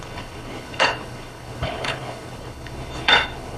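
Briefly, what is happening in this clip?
Fork and knife cutting into a breaded chicken fried steak on a ceramic plate: scattered light clicks and scrapes of cutlery against the plate.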